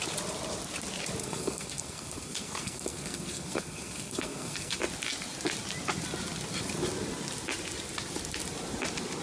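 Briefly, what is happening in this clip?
Irregular sharp clicks and taps of footsteps and small wheels rolling over a concrete sidewalk.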